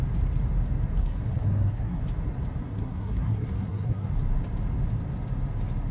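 Steady low rumble of a moving road vehicle, with no speech over it.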